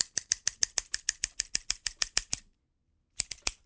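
A rapid run of sharp clicks, about eight a second, lasting nearly three seconds, then a short quick burst of four more near the end.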